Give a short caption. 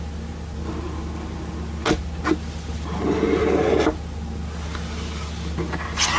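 Cardboard smartphone box being handled with cotton-gloved hands.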